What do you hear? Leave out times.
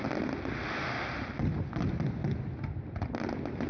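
Fireworks finale: aerial shells bursting in rapid, dense barrages of booms and crackle.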